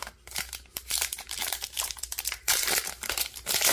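Foil trading-card pack wrapper crinkling and tearing as it is pulled from the box and ripped open, with the loudest bursts of crackling about two and a half and three and a half seconds in.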